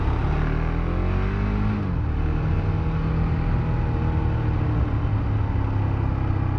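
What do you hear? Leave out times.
KTM 690 Duke's big single-cylinder LC4 engine running through an aftermarket Akrapovič exhaust that the rider believes still has its dB killer fitted, so it is not very loud.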